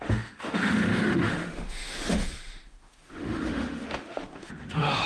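Handling noise from a handheld camera being moved about: uneven rustling with a few knocks and clicks, and a thump about two-thirds of half a second in.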